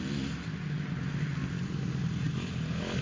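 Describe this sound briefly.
Several race quads (sport ATVs) on a dirt motocross track, their engines revving up and down in pitch as riders accelerate and let off through the corners. The loudness jumps abruptly several times as one pass gives way to another.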